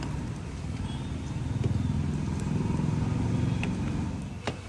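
A motor vehicle's engine rumble going past close by: it swells through the middle and fades away about four and a half seconds in. A single sharp click follows just after.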